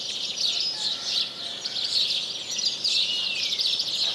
Urbanização Vila de Alva, Cantanhede, Portugal - Dawn Chorus, Cantanhede
Dawn chorus in Cantanhede, Portugal.
Coimbra, Portugal